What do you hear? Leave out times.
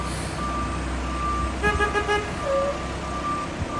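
Mack LR garbage truck's diesel engine running steadily at idle.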